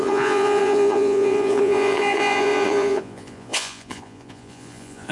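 Zebra UPS LP2844 direct thermal label printer feeding out a 4x6 test label: a steady motor whine for about three seconds that then stops. About half a second later there is a single short sharp sound as the printed label is torn off.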